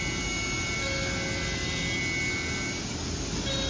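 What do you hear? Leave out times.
HT-1325RBS CNC router running, its router spindle cutting wood.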